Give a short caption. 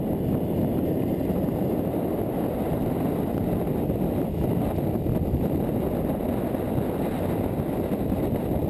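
Wind buffeting a motorcycle-mounted camera microphone at road speed, over the running Honda CRF250L's single-cylinder engine. The noise is loud and steady.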